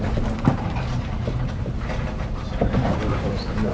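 Dry-erase marker writing on a whiteboard: faint scratches and a few short taps over steady room noise.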